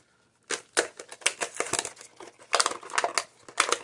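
A HeroClix booster pack being torn open by hand: cardboard ripping and clear plastic bags crinkling in a quick run of sharp crackles and rustles, starting just under a second in after a brief quiet.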